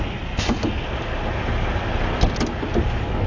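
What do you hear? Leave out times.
Heavy diesel truck engines idling steadily.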